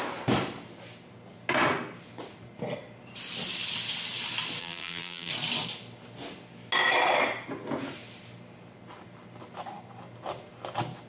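A kitchen tap runs for about two and a half seconds, amid knocks and clatter of dishes and utensils on the counter, with one louder clatter about six and a half seconds in.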